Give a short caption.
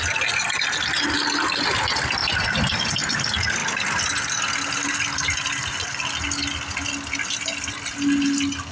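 Water trickling and dripping from a rain barrel's brass spigot.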